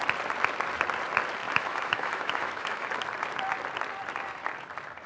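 Large crowd applauding, a dense patter of many hands clapping that dies down near the end.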